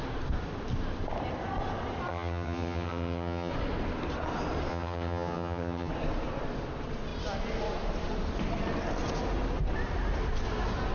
Ieper, België - last post
each day, since 1928 at 20.00 last post is played at the Meenenpoort in Ieper
this recordign is made on an ondinary day
it is very remarkable how fast cars start driving trough the gate again after the last post was played for that day
rememenbrence is for different worlds